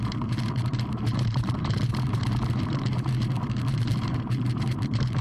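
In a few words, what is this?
bicycle riding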